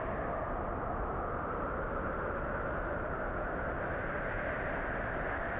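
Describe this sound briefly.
Strong wind blowing steadily, a continuous storm rush with a slowly wavering howl.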